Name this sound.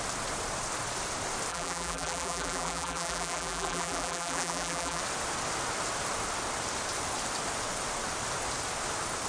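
rain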